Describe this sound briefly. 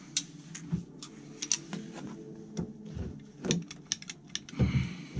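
Handling noise as a corrugated plastic dishwasher drain hose is worked onto its fitting: irregular clicks, knocks and rattles of the ribbed hose and of pliers on a metal hose clamp, over a low steady hum.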